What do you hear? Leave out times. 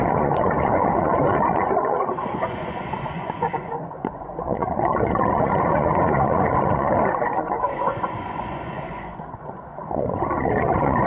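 Scuba diver breathing through a regulator: a short hiss on each inhale.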